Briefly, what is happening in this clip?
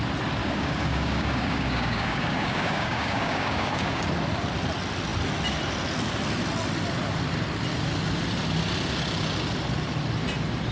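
Distant Boeing 737-800 jet airliner flying over at altitude: steady, broad jet engine noise with a low rumble.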